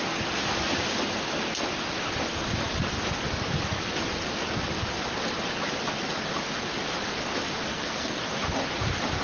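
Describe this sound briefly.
Steady rain falling, an even hiss throughout, with a few faint taps.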